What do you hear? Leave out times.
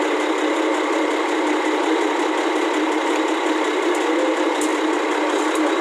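Heavy diesel engine idling steadily, with a few faint clicks.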